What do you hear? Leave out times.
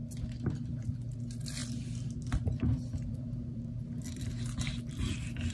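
Deba knife cutting and scraping through a black sea bream's flesh and backbone cartilage behind the head, with crunching and a few sharp knocks of knife and fish on the wooden cutting board.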